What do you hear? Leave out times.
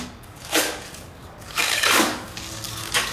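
A run of short rustling, scraping handling noises, about seven in quick succession.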